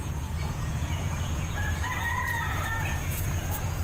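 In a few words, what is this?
rooster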